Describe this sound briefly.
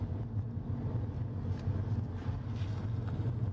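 VW CrossPolo diesel with 7-speed DSG gearbox heard from inside the cabin while driving: a steady low hum of engine and tyres.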